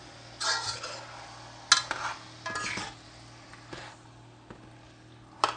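Spoon stirring curry-coated chicken pieces in a pot: irregular scraping strokes about once a second, with a sharp knock of the spoon against the pot about one and a half seconds in. The chicken sizzles lightly in the curry oil underneath.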